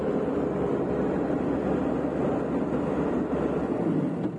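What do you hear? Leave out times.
Manitou TLB 740S backhoe loader's diesel engine running at about 2200 rpm while the hydraulics lift the front loader arm.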